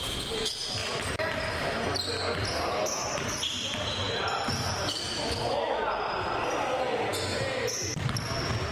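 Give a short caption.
Live sound of an indoor basketball game: a basketball bouncing on a hardwood gym floor, with players' voices calling out indistinctly, echoing in a large gymnasium.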